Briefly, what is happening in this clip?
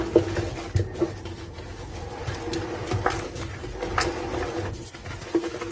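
Reformed gym chalk being crushed and crumbled in bare hands: soft, dry crunching of compressed powder breaking apart, with many small crackles.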